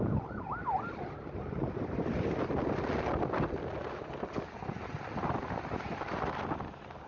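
Wind buffeting the microphone of a phone on a moving motorcycle, over the rumble of the bike and passing street traffic. A brief warbling tone sounds about half a second in.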